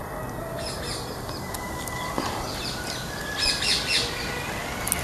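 Birds chirping faintly, with a few short calls about a second in and a cluster around four seconds in.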